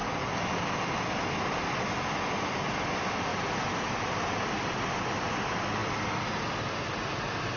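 Steady road noise inside a moving car on a snow-covered road: a constant low hum of tyres and engine with an even rush over it.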